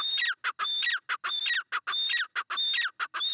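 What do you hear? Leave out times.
Grey francolin calling.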